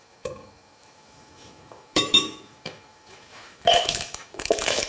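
Light clinks and rattles of cookware and jars being handled at a stove: a single clink with a brief ring about two seconds in, then a quick run of small clicks and knocks near the end.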